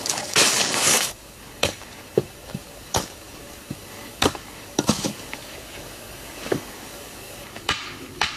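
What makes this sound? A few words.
axe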